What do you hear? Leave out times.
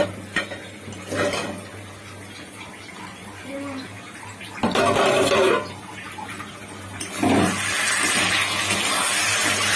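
Metal spatula clinking against an aluminium kadai.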